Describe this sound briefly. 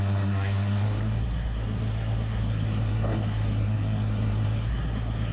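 Takeuchi TB016 mini excavator's diesel engine running while the boom, arm and bucket are worked.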